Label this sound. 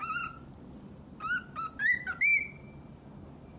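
bird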